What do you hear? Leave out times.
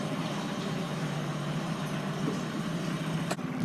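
Small outboard motor running steadily at low speed, a low even hum.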